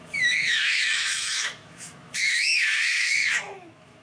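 Infant shrieking with laughter: two long, high-pitched squeals, each lasting over a second, with a short pause between them.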